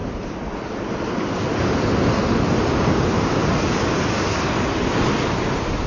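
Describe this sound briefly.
Sea surf breaking and washing over coastal rocks, with wind buffeting the microphone.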